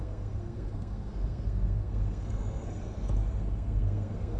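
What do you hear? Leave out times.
Steady low rumble of background noise with a few faint clicks.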